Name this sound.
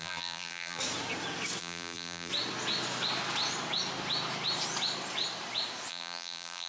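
bird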